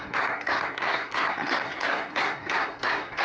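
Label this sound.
clapping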